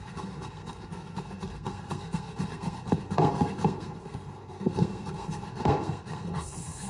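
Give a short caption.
A bare hand mixing gram-flour (besan) pakora batter in a plastic bowl: low rubbing with irregular sharp slaps and knocks, a handful of them much louder.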